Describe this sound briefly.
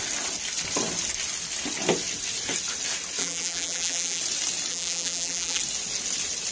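Water being swished and scrubbed over a car intercooler.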